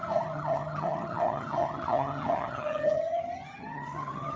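Fire engine siren sounding a fast rising-and-falling yelp, about two and a half sweeps a second. About two and a half seconds in it changes to a slow wail that climbs steadily and starts to fall at the very end.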